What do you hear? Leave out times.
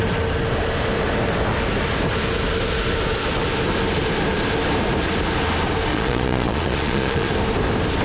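Glass-bottom tour boat under way at cruising speed: its engine runs with a steady drone and a constant hum. Wind buffets the microphone, and water rushes past in the wake.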